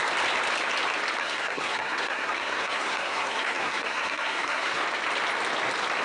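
Audience applauding, starting suddenly and fading out near the end.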